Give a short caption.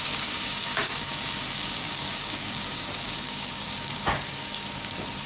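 Minced garlic and ginger.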